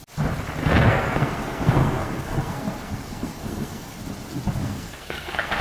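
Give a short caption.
Steady rain with repeated thunder.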